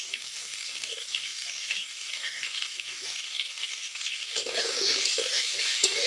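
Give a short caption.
Potato wedges and taro pieces sizzling as they fry in hot oil in a metal kadai.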